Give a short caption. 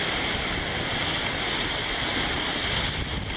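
Wind buffeting the microphone over the rush of water and breaking waves along the hull of an ocean racing yacht planing fast through rough seas, with a few brief knocks.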